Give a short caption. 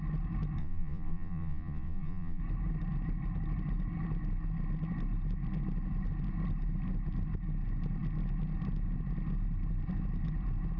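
Loud, steady wind rumble on a bike-mounted action camera's microphone while riding along, a deep, even roar with no breaks.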